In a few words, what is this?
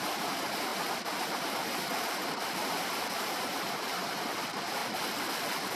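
wind noise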